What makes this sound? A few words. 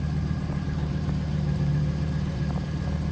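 truck engine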